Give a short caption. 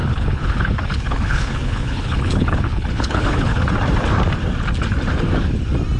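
Mountain bike descending a rocky dirt trail, heard from a helmet-mounted camera: steady wind rush over the microphone and tyre rumble, with frequent rattling clicks from the bike over the bumps.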